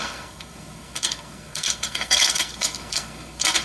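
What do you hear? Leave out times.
Scattered light clicks and metallic rattles of small hardware being handled: knurled thumb screws being threaded onto the 3D printer bed's spring-loaded levelling screws.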